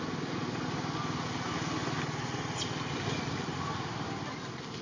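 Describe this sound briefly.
Steady outdoor background noise: a continuous, even hiss that changes little.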